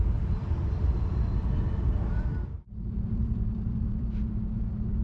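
Urban traffic rumble, a dense, even street noise, which cuts off about three seconds in and gives way to a steady low hum.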